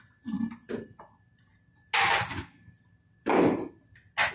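Metal quad cane and shoes set down on concrete stair steps: a few short scuffs and knocks, the two loudest about two and three and a half seconds in.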